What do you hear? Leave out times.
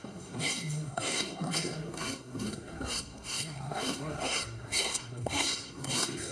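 A cleaver blade scraping the scales off a large fish on a wooden chopping block.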